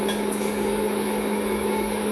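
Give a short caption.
Hot-air popcorn popper running: its fan motor gives a steady hum and blowing noise.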